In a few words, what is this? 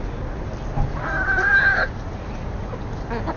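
chicken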